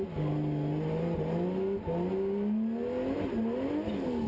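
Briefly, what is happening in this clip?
2JZ straight-six engine of a Toyota Altezza drift car, heard from inside the cabin, revving up and down again and again under throttle while drifting.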